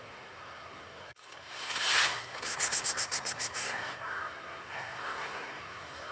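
A short rustling rush, then a quick rattle of about nine sharp ticks in a second, followed by faint animal calls.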